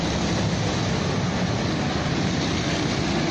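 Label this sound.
go-kart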